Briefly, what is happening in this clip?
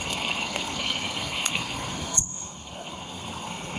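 Steady outdoor background noise with faint, distant bird chirping throughout.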